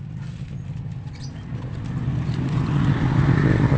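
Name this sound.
engine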